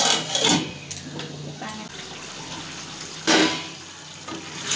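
Chicken and potato curry bubbling in an open kadai, with the knock of a lid being lifted off at the start and a second, louder knock about three and a half seconds in.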